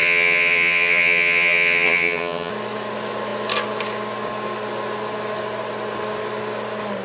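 DC TIG welding arc on titanium pipe, hissing steadily for a short burst and cutting off abruptly about two seconds in. This is the pulsed foot-pedal technique: one burst lays one ripple of filler, then the arc stops so the weld can solidify and cool. A quieter machine hum carries on after the arc stops, with two faint clicks, and winds down with a falling pitch near the end.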